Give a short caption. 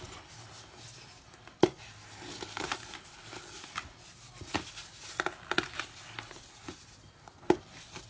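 Dried, hardened baking soda clumps crunching and crumbling as they are squeezed and broken apart by hand, with frequent sharp cracks through a steady crackle.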